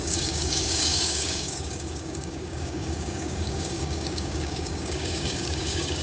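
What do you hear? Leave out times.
Flour-coated chicken wings deep-frying in a pot of oil: a steady sizzling hiss that swells several times.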